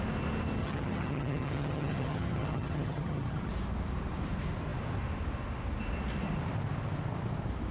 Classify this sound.
Sound effects > Human sounds and actions